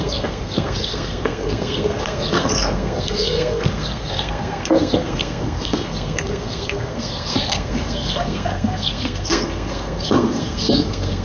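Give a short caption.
Small birds chirping over and over, over faint sounds of eating by hand: fingers mashing rice and fish curry on a banana leaf, with a few soft clicks and knocks.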